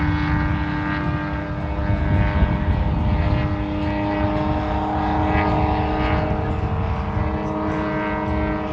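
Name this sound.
model airplane engine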